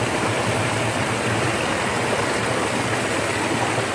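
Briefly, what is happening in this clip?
Small waterfall spilling over a log jam and splashing into a creek pool: a steady, even rush of falling water.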